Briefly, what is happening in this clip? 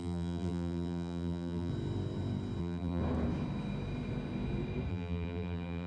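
Inside a Circle Line MRT train pulling out of an underground station.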